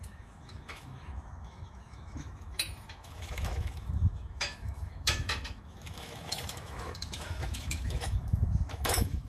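Tools and suspension parts being handled: several sharp clicks and knocks, the loudest about three and a half, five, six and nearly nine seconds in, over a steady low rumble.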